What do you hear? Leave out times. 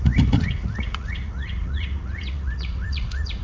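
A songbird singing: two slow downslurred whistles.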